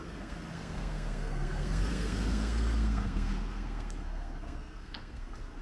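A motor vehicle drives past: engine and road rumble build up, peak about two to three seconds in, then fade away.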